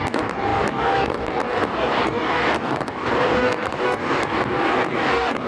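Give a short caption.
Aerial fireworks going off in quick succession: a dense, continuous stream of bangs and crackles from shells bursting overhead.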